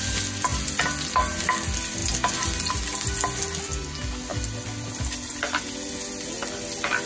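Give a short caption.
Sliced garlic sizzling in hot oil in a wok, stirred with a wooden spatula that knocks and scrapes against the pan now and then.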